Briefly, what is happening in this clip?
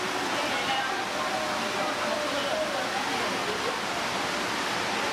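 Steady rush of circulating water in a stingray touch pool, with indistinct chatter from many voices throughout.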